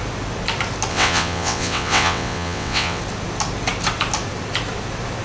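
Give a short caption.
Typing on a computer keyboard: quick irregular runs of keystroke clicks with short pauses between them.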